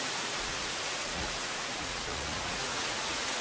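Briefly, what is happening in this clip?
Steady outdoor background hiss.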